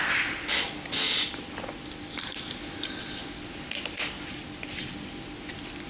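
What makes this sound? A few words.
applause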